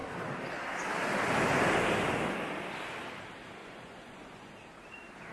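Sea waves on a beach: a wave surges up from the start, is loudest about one and a half seconds in, and washes back down, with the next wave building near the end. A faint short bird chirp comes just before the end.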